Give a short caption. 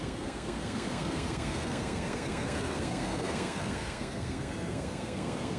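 Ocean surf washing onto the beach, a steady rush of waves, with wind on the microphone.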